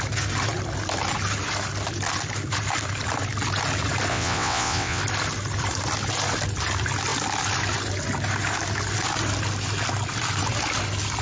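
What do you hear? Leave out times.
Dry sand-cement chunk soaking in a tub of water, crackling with many fine clicks as the water gets into it and it breaks up, with water trickling.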